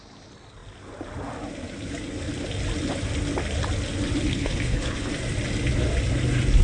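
Rinse water streaming and dripping off a pickup truck's underbody into a puddle on a concrete floor. It fades in from silence and grows louder, with small splashes throughout. A louder low rumble comes in near the end.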